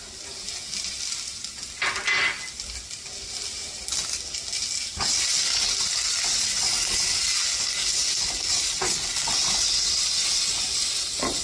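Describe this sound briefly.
Food sizzling in hot oil in a stainless steel saucepan on an electric coil stove. A spatula stirs and scrapes in the pan, with several sharp knocks against the metal, as chopped raw meat is tipped in and stirred.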